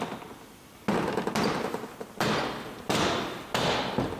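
Plastic liftgate trim panel on a 2019 Ford Explorer being pressed up by hand, its retaining clips snapping into the liftgate. About six sharp thumps, spaced half a second to a second apart.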